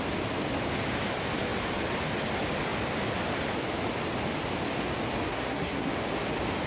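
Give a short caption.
Steady rushing of water from a river running through a rocky canyon, an even hiss with no individual splashes.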